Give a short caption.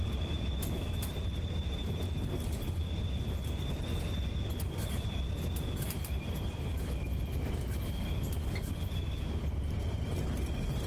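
Coach bus driving at speed on the highway, heard from on board: a loud, steady low rumble of engine and road with a steady high-pitched whine over it.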